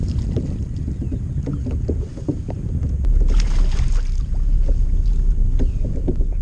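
Low wind rumble on the microphone and water lapping against a kayak, with a hooked largemouth bass splashing at the surface beside the kayak for about a second, about three and a half seconds in, as it is reeled close.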